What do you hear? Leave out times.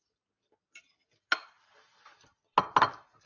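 Metal fork clinking and scraping against a ceramic pasta bowl as the bowl is handled and set down on a wooden chopping board: about five sharp clinks and knocks.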